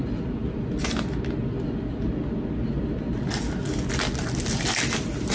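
Plastic or paper packaging on a MacBook Air box being torn and crinkled: a short crackle about a second in, then a run of sharper tearing and crinkling from about three and a half seconds on, over a low steady room hum.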